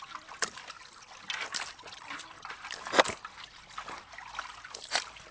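Water trickling and dripping from freshly washed raw chicken drumsticks draining in a plastic basket, with a few sharper drips, the loudest about three seconds in.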